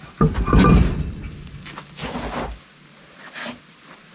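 Inside dual wheel of a truck, a steel rim with its tyre, being pulled off the hub studs and rolled out. A heavy scraping thud starts about half a second in and lasts about two seconds, followed by a couple of fainter scuffs and knocks.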